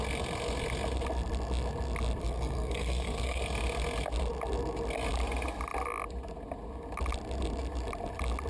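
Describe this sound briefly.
Bicycle riding over brick and stone paving: wind buffeting the camera's microphone, with tyre noise and frequent small rattling clicks from the bike.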